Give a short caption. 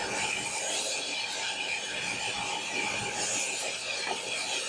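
Horizontal log band saw cutting lengthwise through a log, giving a steady rasping hiss of the blade in the wood, with a few faint knocks.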